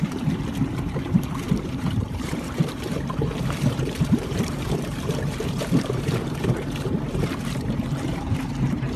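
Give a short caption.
Monterey 180 bowrider's sterndrive engine idling, with a steady low burble as its exhaust bubbles out through the drive leg into the water.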